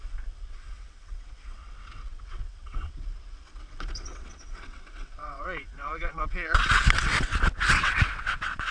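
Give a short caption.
Wind buffeting the microphone.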